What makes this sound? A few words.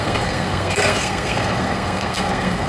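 hardware handling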